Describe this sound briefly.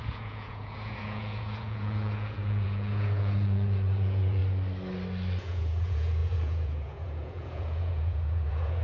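Saab 340B twin turboprops on a landing.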